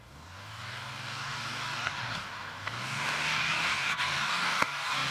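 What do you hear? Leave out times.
Powered parachute's propeller engine throttling up for the take-off roll.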